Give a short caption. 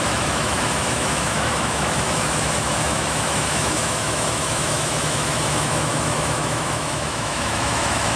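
Combine harvester working close by as it cuts wheat: a steady, dense mechanical din of engine, header and threshing.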